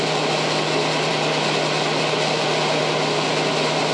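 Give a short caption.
Dehumidifier running.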